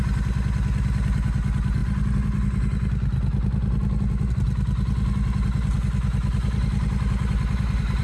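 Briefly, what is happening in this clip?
Triumph Bonneville T100's 900 cc parallel-twin engine idling steadily through short-baffle exhausts.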